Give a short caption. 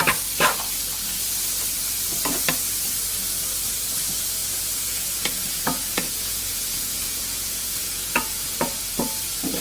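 Shrimp sizzling in oil in a nonstick frying pan, stirred with a wooden spatula that clicks and knocks against the pan.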